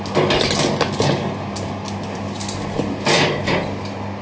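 Metal baking tins knocking and scraping on an oven's wire rack as they are slid in, a few short knocks with the loudest about three seconds in, over a steady low hum.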